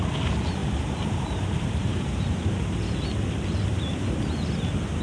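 Wind rumbling steadily on the microphone, with faint high bird chirps scattered throughout. The kite's sendaren hummer gives no hum, just as the title says it would not sound.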